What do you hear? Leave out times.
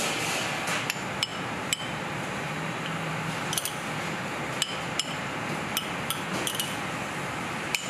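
Metal spoon clinking and scraping against a ceramic bowl as diced tuna tartare is stirred, with irregular sharp clicks over a steady hiss of kitchen ventilation.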